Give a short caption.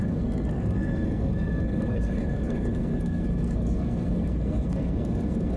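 Airliner's engines at takeoff power heard from inside the passenger cabin: a loud, steady rumble with a steady high-pitched whine above it, running on through the takeoff roll and the climb-out.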